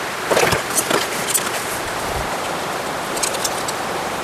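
A few light clicks and clinks of metal tools and brass fittings being handled in a plastic tool organizer, bunched in the first second and a half. After that only a faint, steady background hiss.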